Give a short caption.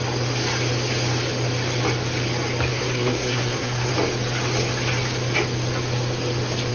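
Pot of black rice in coconut milk boiling steadily over a steady low hum, with occasional light knocks of a wooden spoon against the pot as it is stirred.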